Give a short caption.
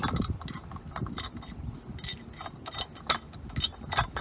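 Steel shackle and bucket release head clinking and knocking as the long line is connected to the Bambi bucket head.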